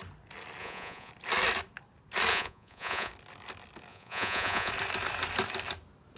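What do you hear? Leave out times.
DeWalt cordless drill running in several short bursts, driving screws into the dishwasher's plastic pump housing.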